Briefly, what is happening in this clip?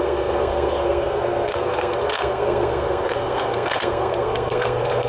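Plastic 3×3 Rubik's cube being turned by hand: irregular clicks and clacks of its layers snapping round, a few louder than the rest, over a faint steady hum.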